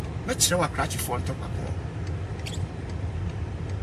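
Steady low rumble of a car being driven, heard inside the cabin, with a short stretch of a man's voice about half a second in.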